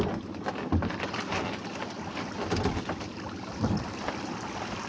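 Lobster pot being hauled up out of the sea over a dinghy's side: water splashing and streaming off the netting, with irregular knocks and rattles as the pot is handled against the boat.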